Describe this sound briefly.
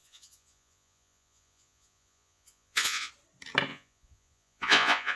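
Scattered small metallic clicks and short scrapes as a small screwdriver works springs and small parts out of a brass lock cylinder, the pieces dropping onto a plastic parts tray.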